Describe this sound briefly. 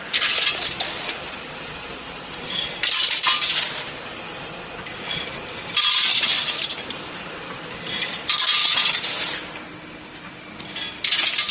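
Vertical chain-bucket packing machine running.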